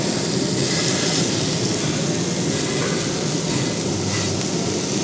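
Raw meat and a shrimp sizzling on a hot tabletop Korean barbecue grill plate, a steady frying hiss.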